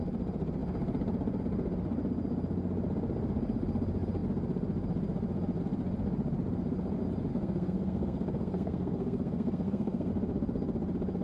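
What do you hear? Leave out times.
Heavy-lift helicopter hovering overhead with a load slung on a long line, its rotor and turbine engine running steadily and loudly.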